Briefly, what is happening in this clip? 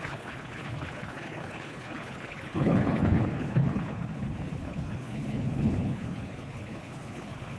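Mountain thunderstorm.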